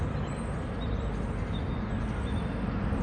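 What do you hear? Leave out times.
Outdoor ambience: a steady low rumble of wind and distant traffic.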